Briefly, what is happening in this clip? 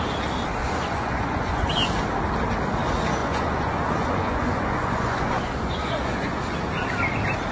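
Steady outdoor background noise, a low even rumble like distant traffic and murmuring voices, with a few short bird chirps.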